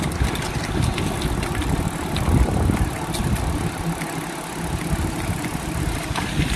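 Bicycle riding over a concrete path: tyre rumble mixed with wind buffeting the microphone, with a few light clicks from the bike.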